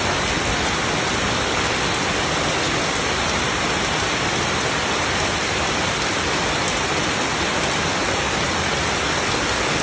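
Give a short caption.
Steady rain falling on broad leaves and wet, puddled ground, an even unbroken hiss.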